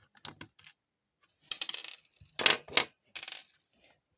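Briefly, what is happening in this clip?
Plastic shell of an Xbox One controller being worked at with a small screwdriver and handled: many small clicks and taps.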